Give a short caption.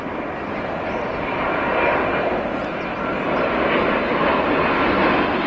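Jet airliners on final approach passing low, their engines making a steady roar with a faint whine. The level swells and eases as each aircraft goes by.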